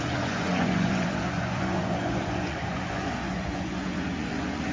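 Single-engine turboprop jump plane, a Cessna Caravan, running on the ground: a loud, steady engine and propeller drone with a low hum.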